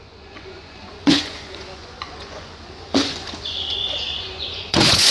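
Two sharp thuds about two seconds apart as a plastic water bottle is flipped and lands. About four and a half seconds in comes a loud clattering crash, under a second long, as the bottle hits the camera and knocks it.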